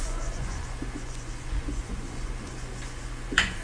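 Marker pen writing on a whiteboard: faint scratching strokes over a steady low hum.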